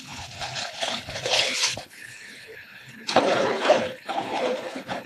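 Water poured from a metal bowl into a large aluminium pot of fried chicken and vegetables, splashing for about two seconds. After a short lull comes a second, louder spell of sloshing as a ladle stirs the liquid in the pot.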